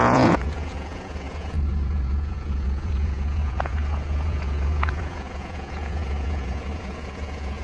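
A whoopee cushion squashed under a car tyre gives a loud blast of about half a second, building and then stopping sharply. The car's engine then runs with a low steady rumble, with two faint clicks about three and a half and four and a half seconds in.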